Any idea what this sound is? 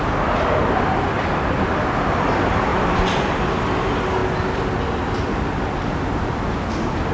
Soundscapes > Urban
urban-backyard-water-dripping-cars-mumbles
ambience recording from a backyard in hamburg in summer with muffled sounds of life around and some water dripping from a roof.
ambience, street